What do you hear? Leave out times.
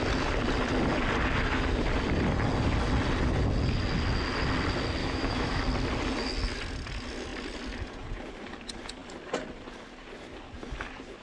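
Yeti SB150 mountain bike ridden on a dirt trail: tyres rolling and the bike rattling, with wind on the action camera's microphone.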